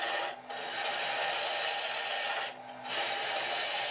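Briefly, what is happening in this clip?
A wood lathe spins a blank of areca palm root while a turning gouge cuts into it, giving a steady scraping hiss over the hum of the lathe.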